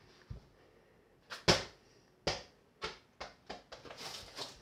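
Irregular thumps and knocks from a child playing with a small ball and an over-the-door mini basketball hoop. The loudest knock comes a little under two seconds in, followed by several lighter ones.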